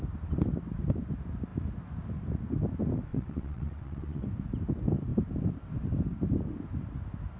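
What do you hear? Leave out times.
Wind buffeting the microphone: a loud, gusty rumble.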